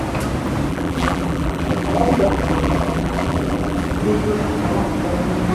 Levent metro station, a week of transit, monday morning - Levent metro station, a week of transit, friday morning
She is there to remind you of the unchangeable pace of the organism of Istanbul. In the metropolitan underground, what surprise would you expect? I decide not to take the metro in the afternoon, I will walk home, get lost and listen elsewhere instead.
Istanbul Province/Istanbul, Turkey